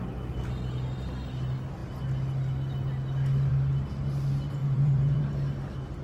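A steady low engine-like hum over faint background noise. It grows louder about one and a half seconds in and eases off near the end.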